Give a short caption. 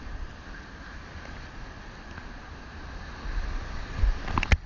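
Whitewater rapid rushing steadily, heard close up from a camera on a kayak running it, with low thuds and splashes of water against the boat.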